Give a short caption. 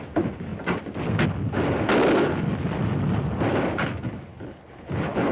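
Staged battle gunfire on an old film soundtrack: many shots in quick, irregular succession over a heavy rumbling din.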